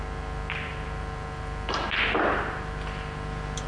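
Snooker cue tip striking the cue ball with a light click, then about two seconds in a louder clack of ball on ball and the rattle of the blue dropping into a pocket.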